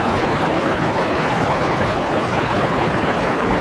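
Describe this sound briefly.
Niagara Falls' water pouring over the brink: a steady, dense rush of noise with no breaks.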